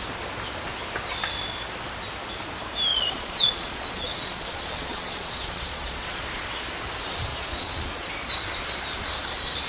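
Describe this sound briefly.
Small birds chirping and singing on and off over a steady outdoor background hiss.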